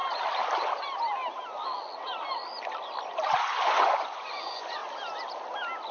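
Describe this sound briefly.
A large flock of birds calling and chattering continuously, many short overlapping calls at once.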